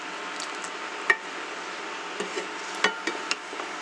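Spatula stirring chicken curry in a non-stick kadai over a steady sizzle, scraping and knocking against the pan: one sharp knock about a second in, and a quick run of knocks around three seconds in.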